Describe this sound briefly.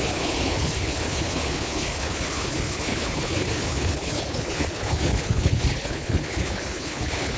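Water rushing steadily through a dam's concrete outlet channel, with wind buffeting the microphone.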